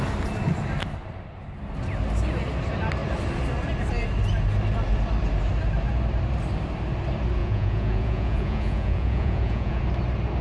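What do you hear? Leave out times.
Street traffic and the rumble of a moving tour bus heard from its upper deck, a steady low noise throughout.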